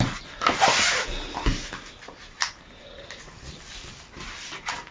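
Rustling of a diamond painting canvas and its protective film as hands smooth it flat and handle a corner, loudest about a second in, with a few light clicks and taps.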